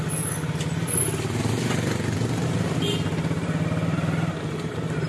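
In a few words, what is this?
road traffic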